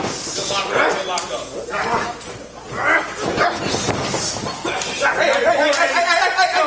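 Indistinct shouts and yells from wrestlers and a small crowd, with a few sharp smacks of strikes landing.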